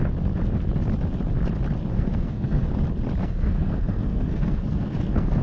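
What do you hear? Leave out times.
Loud, steady wind buffeting on the microphone of a camera riding along on a moving bicycle, a deep rumble throughout.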